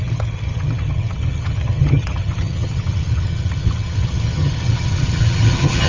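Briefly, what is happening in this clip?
Diesel locomotives of a Vale iron-ore train running by at close range.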